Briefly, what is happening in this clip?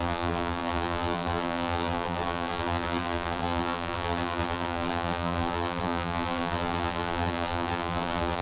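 Inside the cabin of an MCI 96A3 coach at freeway speed: a steady low diesel engine drone mixed with tyre and road noise, with faint clicks and rattles throughout.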